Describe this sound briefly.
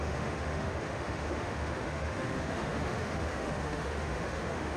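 Fast, swollen floodwater rushing down a river channel: a steady, even rush of water.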